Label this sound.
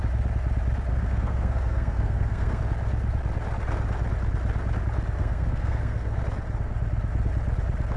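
motorcycle engine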